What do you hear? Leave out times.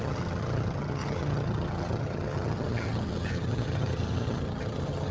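Gas-powered plate compactor with a Honda engine running steadily as it compacts a base of 3/4-inch crushed stone and stone dust, with a few sharp clicks scattered through.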